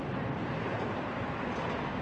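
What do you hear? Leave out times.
Boeing 787-9's twin Rolls-Royce Trent 1000 turbofans at takeoff thrust: a steady jet noise through the takeoff roll, rotation and climb-out.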